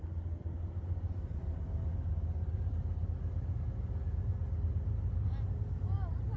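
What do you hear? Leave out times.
A passenger ferry under way: the steady drone of its engines under heavy wind rumble on the microphone, out on the open deck.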